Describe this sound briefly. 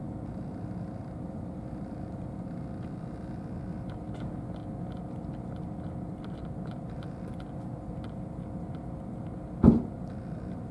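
Two cats eating from plastic trays, with faint chewing and crunching clicks over a steady low background rumble.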